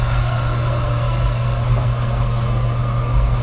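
Steady low hum and faint hiss of background noise, with one faint click about one and a half seconds in, typical of a computer mouse button.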